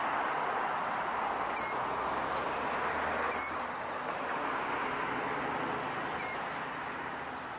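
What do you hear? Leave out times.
Killdeer calling.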